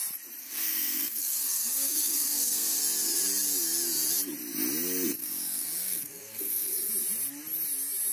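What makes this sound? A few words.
angle grinder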